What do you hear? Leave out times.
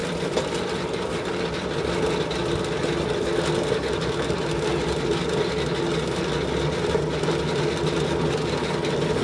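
Small animal-feed pellet machine running steadily as pig-feed mash is pressed into pellets, a loud, even mechanical hum.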